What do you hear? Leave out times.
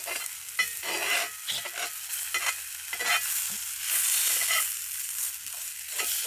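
Pancake batter sizzling steadily in a cast iron skillet.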